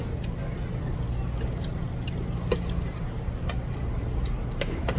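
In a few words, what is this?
chopsticks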